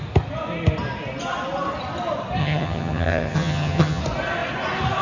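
A volleyball bounced three times on a hard gym floor, about half a second apart, as a pre-serve routine, echoing in the hall. Two sharper ball hits follow a little after three seconds in, with voices calling around the court.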